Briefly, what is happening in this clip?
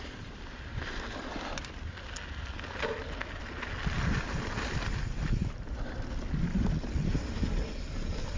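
Mountain bike ridden over a wet, sandy dirt trail: wind on the microphone, tyres rolling and the bike rattling over the ground.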